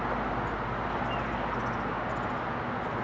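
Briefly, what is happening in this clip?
Steady distant rumble of airport and road traffic, with a few faint bird chirps.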